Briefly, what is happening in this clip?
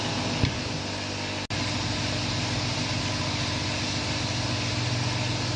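Tire changing machine running with a steady motor hum and hiss while an ATV tire is worked over its rim.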